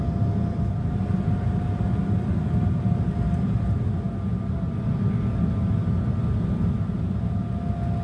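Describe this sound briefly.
Jet airliner cabin noise from a seat by the wing on the landing approach: a steady low rumble of the turbofan engines and airflow.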